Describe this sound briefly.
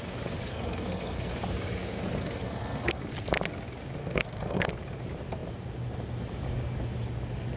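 Bicycle ride heard from a bike-mounted camera: a steady rushing noise over a low rumble.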